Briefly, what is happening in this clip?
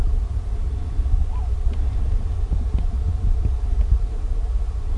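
Scattered distant honking calls from a large flock of long-necked migrating birds flying overhead in long lines, over a steady low wind rumble on the microphone.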